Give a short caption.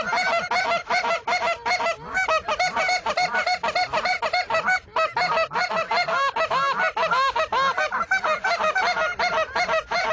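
A large flock of geese honking without pause, many calls overlapping.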